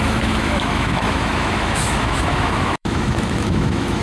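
Steady outdoor background noise with a low rumble and no distinct events, dropping out for an instant about three seconds in.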